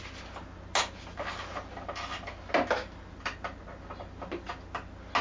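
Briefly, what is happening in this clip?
Hand tools and small metal parts clinking and knocking against each other in irregular sharp clicks.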